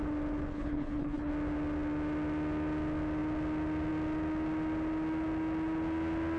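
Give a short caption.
Suzuki GSX-R1000's inline-four engine running at steady cruising revs.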